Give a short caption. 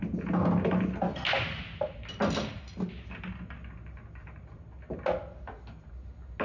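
Pool balls clacking and knocking together as they are taken from the ball-return tray of a coin-op pool table and set down on the bed, with a low rolling rumble under the busiest clusters.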